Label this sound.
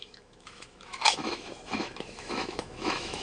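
chewing crisps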